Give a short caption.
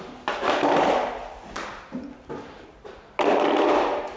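Large speed skim blade on a roller pole drawn across a wet plaster skim coat on a ceiling, flattening it.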